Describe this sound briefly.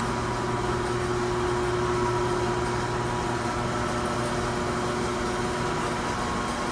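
Large shop ventilation fans running, a steady rushing of air with a constant hum.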